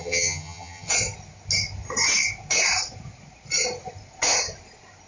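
Metal spatula scraping and knocking against a kadhai while spiced onions are stirred: about seven or eight sharp strokes at an uneven pace, stopping about a second before the end.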